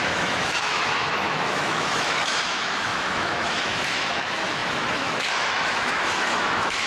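Ice hockey play in a rink: steady arena noise with several sharp cracks of sticks and puck scattered through it.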